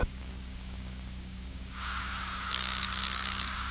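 Aircraft radio static between transmissions over a steady low hum: a hiss comes on about one and a half seconds in, with a louder burst of static from about two and a half to three and a half seconds in.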